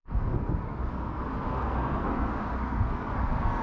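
Steady outdoor background noise: a low, uneven rumble under a hiss.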